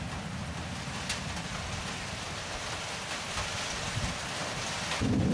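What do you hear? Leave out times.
Thunderstorm.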